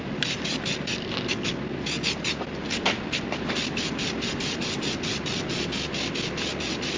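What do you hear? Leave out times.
Aerosol can of Rust-oleum filler primer hissing as it is sprayed onto bare steel in quick sweeping passes, with a few short breaks between passes.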